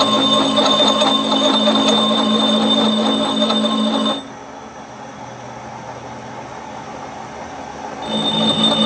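A rotary gear cutter on a spinning arbor cuts teeth into a metal gear blank wetted with cutting fluid: a steady metallic whine with rapid fine chatter. The sound drops off suddenly about four seconds in and comes back about eight seconds in.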